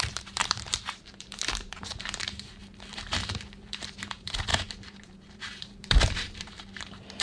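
Foil wrapper of a Pokémon TCG Dragon Majesty booster pack crinkling and tearing as gloved hands peel it open, in dense, irregular crackles.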